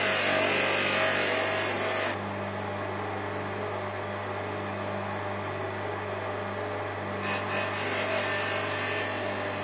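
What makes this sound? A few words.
buffing wheel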